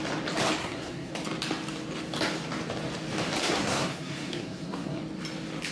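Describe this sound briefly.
Close-up chewing of a mouthful of chips and buffalo dip, with irregular crisp crunches and a steady faint hum behind.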